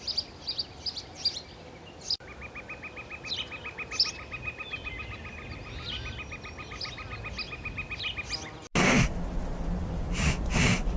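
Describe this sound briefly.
Wild boar grunting and snuffling in short bursts.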